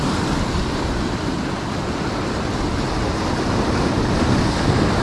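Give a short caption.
Sea surf washing and breaking against a rocky shoreline.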